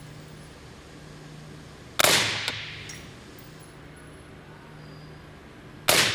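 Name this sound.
rifle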